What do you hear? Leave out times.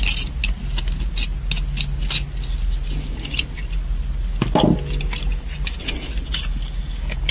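Small scattered clicks and taps of a multimeter's plastic case and circuit board being handled during disassembly.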